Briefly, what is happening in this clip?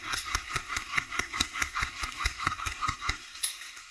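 M4-style airsoft rifle firing full-auto.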